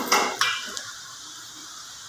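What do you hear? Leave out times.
Namak pare (diamonds of maida dough) deep-frying in hot oil in a kadhai, a steady sizzling hiss.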